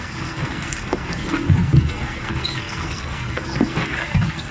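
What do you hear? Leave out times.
Water bike on a lake: a low rumble of water and wind.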